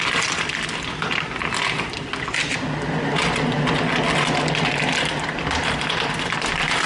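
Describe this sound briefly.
A plastic bag of raw chicken thighs crinkling and rustling as it is pulled open and handled, with many small irregular clicks and crackles, over a faint low steady hum.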